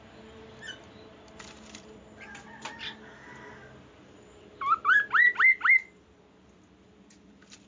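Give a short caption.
Caged songbird singing.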